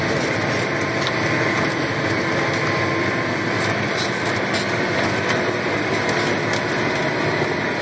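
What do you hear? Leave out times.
John Deere 8530 tractor's six-cylinder diesel and drivetrain running steadily under way, heard from inside the cab: an even engine hum with a faint whine above it.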